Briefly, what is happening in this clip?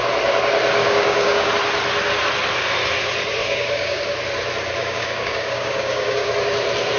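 Model Santa Fe diesel passenger train running around its track: a steady hum with wheel noise on the rails.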